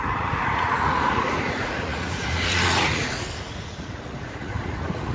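Road traffic on a city street: cars driving past, one going by close about two and a half seconds in.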